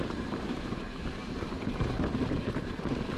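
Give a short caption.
A mountain bike running over rough ground: a steady rattling clatter of tyres, chain and frame, with many small knocks.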